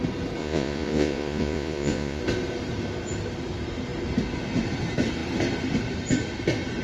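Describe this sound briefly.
A locomotive-hauled train of passenger coaches rolling past at close range.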